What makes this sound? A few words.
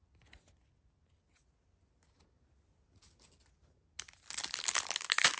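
booster pack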